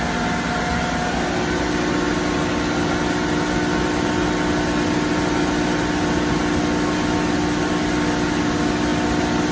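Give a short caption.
Mercury 175 hp outboard, fitted with a 200 hp engine computer, running steadily at cruising speed on plane, about 29 mph, with wind and water rush.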